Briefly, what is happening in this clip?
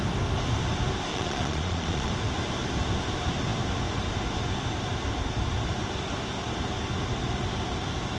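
Steady rush of airflow in the cockpit of an Alisport Silent-in motorglider gliding with its engine stowed, with a low wind rumble that swells and fades.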